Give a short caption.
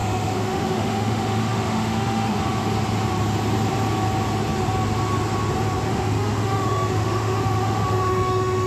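Tipper truck's diesel engine running hard at high revs with a steady whine as the truck struggles in deep mud.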